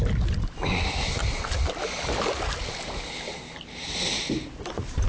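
Irregular low rumbles, scuffs and knocks of someone moving about a fishing boat and handling rods, loudest just after the start, with a short hiss about four seconds in.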